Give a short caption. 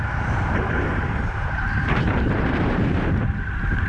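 Loud, steady wind rumble buffeting the microphone of a camera on a road bike being ridden at speed.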